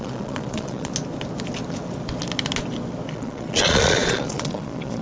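Swimming crab body being broken apart by hand: faint small cracks and crackles of the shell and cartilage splitting, with a louder rustle about three and a half seconds in.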